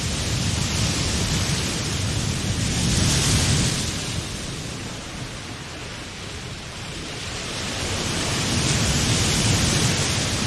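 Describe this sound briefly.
Sea waves breaking.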